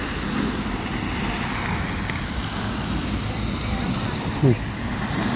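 Steady outdoor background noise, an even rushing haze like distant traffic or wind, with a single short spoken word near the end.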